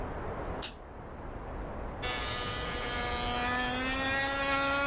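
Small engine of a radio-controlled model biplane starting up: a sharp click about a second in, then the engine runs from about two seconds in with a whine that rises slowly as it revs.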